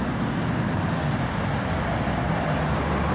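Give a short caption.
Steady road traffic noise, with car engines and tyres running.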